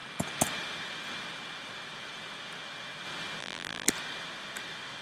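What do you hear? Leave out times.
A few sharp clicks from someone working a computer.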